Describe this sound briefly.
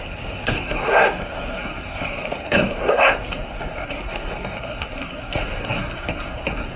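Sesbania flowers bubbling in a little water in a steel wok, a faint steady sizzle.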